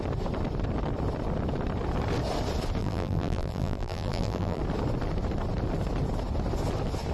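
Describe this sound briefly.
Loud, steady rush of wind on the microphone mixed with the running noise of a passenger train at speed, heard at an open coach doorway while a parallel train passes close alongside.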